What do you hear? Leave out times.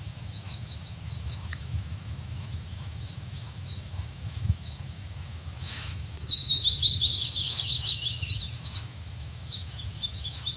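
A songbird singing.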